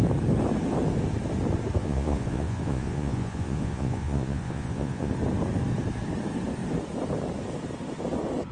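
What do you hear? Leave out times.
Case IH Steiger 580 four-wheel-drive tractor's diesel engine running under load as it pulls a land-levelling scraper, a loud, steady low-pitched engine sound with some wind on the microphone.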